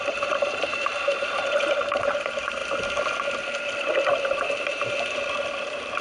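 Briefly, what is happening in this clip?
Underwater sound picked up by a camera on a speargun.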